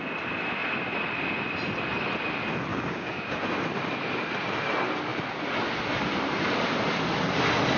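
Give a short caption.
KLM Boeing 747-400's four turbofan engines at takeoff thrust during the climb-out: a steady jet roar with a thin high whine that sinks slightly in pitch.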